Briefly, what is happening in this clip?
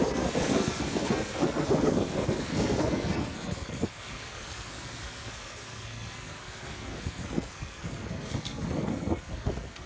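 Surf breaking and washing over the jetty's granite boulders, with wind buffeting the phone's microphone.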